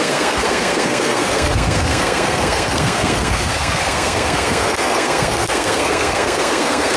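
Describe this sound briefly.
Water rushing steadily through a breach torn in a beaver dam, pouring through the gap as churning whitewater. A few brief low bumps come through now and then.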